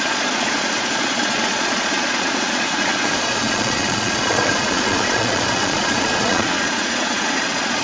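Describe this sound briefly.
Milling machine spindle running steadily with a tapping drill fed into a metal block, a steady motor whine over the noise of the drilling.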